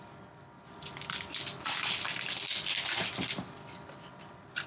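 Crinkling and rustling of trading-card packaging being handled. It starts about a second in and lasts roughly two and a half seconds, then dies away.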